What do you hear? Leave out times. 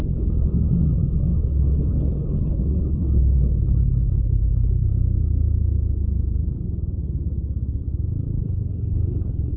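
Yamaha Aerox 155 scooter's liquid-cooled four-stroke single-cylinder engine running steadily under way, with no wind noise on the recording.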